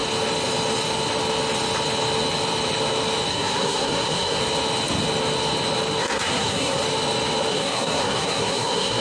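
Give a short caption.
Three-screw five-layer cast stretch film production line running, a steady machine hum with several steady whining tones.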